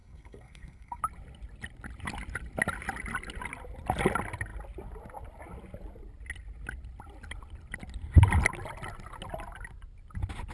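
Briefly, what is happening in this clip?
Muffled water sloshing and swishing around a camera held underwater, over a steady low rumble, with a few dull thumps.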